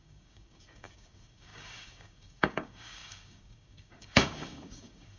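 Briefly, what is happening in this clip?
Gloved hands handling the rusty steel handle rod of an antique meat grinder and its wooden grip on a wooden workbench.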